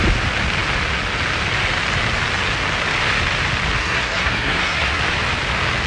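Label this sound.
wind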